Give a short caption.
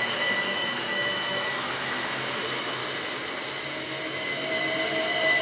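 Southeastern Class 375 Electrostar electric train pulling out and accelerating away.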